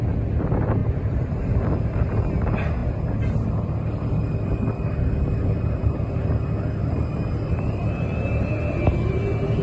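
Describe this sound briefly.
Steady low rumble of a container crane's machinery, heard from inside the operator's cab while the empty spreader is moved.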